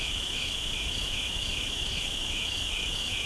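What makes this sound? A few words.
bear in water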